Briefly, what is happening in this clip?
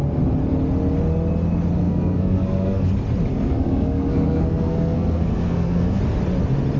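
Ford Focus RS's turbocharged four-cylinder engine heard from inside the cabin while lapping a race circuit, with road and tyre noise.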